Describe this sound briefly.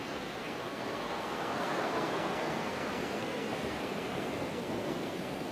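Natural outdoor ambience.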